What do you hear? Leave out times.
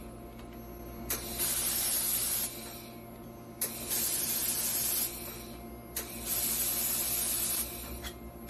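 Handheld 1500 W laser welder firing on 2 mm aluminium sheet in hissing bursts, each starting with a click.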